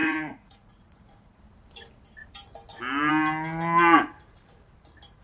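Cattle mooing: the tail of one moo in the first half second, then a longer moo about three seconds in that rises in pitch at its end. A few faint clicks come between the two moos.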